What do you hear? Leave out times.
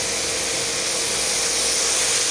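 Pressure washer running, its high-pressure water jet spraying onto a stone floor: a steady hiss of water with a faint motor hum under it.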